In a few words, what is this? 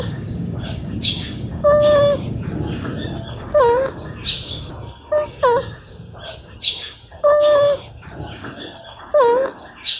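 animal calls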